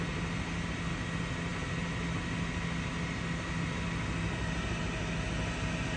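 Steady cabin noise of a helicopter heard from on board, an even rushing sound with a constant low hum and a thin high whine.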